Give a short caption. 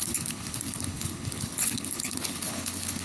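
Irregular light clicks, taps and scrapes as roasted dried fish are picked out of the wood ash with metal tongs and gathered into a steel bowl.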